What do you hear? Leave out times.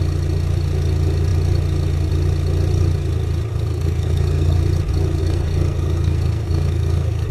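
VW 1.6-litre BSF petrol engine idling steadily through a decat exhaust with the catalytic converter removed, heard at the tailpipe.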